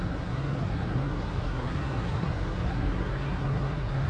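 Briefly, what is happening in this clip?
1949 International KB-3 truck's engine idling steadily.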